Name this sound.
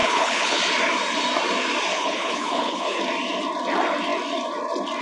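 shower head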